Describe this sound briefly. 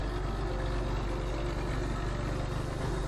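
Suzuki GS150 motorcycle's single-cylinder four-stroke engine running steadily while being ridden, under an even rush of wind and road noise.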